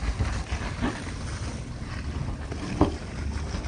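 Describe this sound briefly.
A steady low rumble with no clear tone.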